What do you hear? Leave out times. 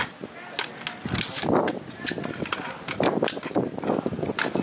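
Sharp metallic clicks and clacks of service rifles being handled, unloaded, during weapons-handling drill, scattered through and often coming in quick pairs.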